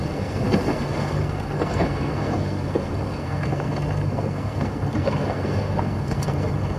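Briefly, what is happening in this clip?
Motorboat engine idling with a steady low hum.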